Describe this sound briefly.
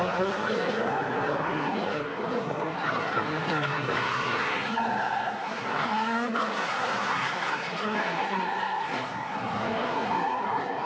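Several Nissan S-chassis drift cars sliding together in a tandem train, their engines revving up and down over one another while their tyres squeal and skid throughout.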